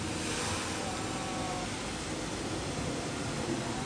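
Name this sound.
fountain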